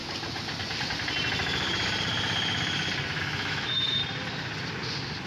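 A motor vehicle engine running steadily close by in street traffic, with a brief high beep about four seconds in.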